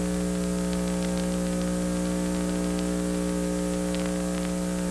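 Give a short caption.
Steady electrical mains hum, a stack of fixed buzzing tones, over a hiss of static on the audio track, unchanging throughout.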